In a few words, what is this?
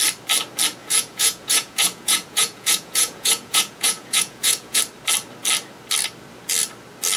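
ratcheting screwdriver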